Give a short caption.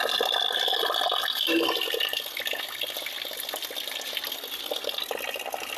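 Water trickling and splashing as a thin stream runs out of a drain pipe into a brick drain pit.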